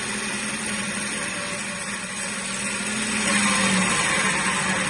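Metal lathe running with a four-jaw chuck while a parting tool cuts through a square aluminium and brass workpiece. The cutting noise gets louder a little after three seconds in, and by about four seconds the piece has come free onto a rod held in its bore.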